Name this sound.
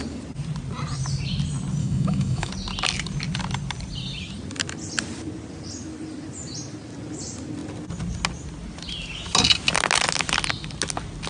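slime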